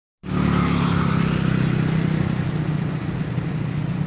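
A motor vehicle's engine passing by, starting suddenly about half a second in, loudest just after, then fading steadily as it moves away.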